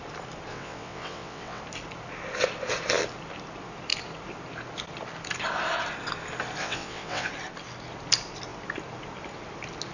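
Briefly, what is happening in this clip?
Close-miked mukbang eating sounds: chewing a fried shrimp cutlet, with scattered mouth clicks and a few short slurps.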